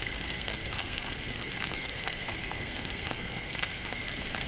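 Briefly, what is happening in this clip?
Black kitten eating boiled meat and egg from a ceramic bowl close to the microphone: a continuous, irregular run of small wet clicks from chewing and licking.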